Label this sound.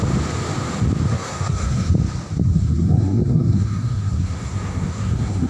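ocean waves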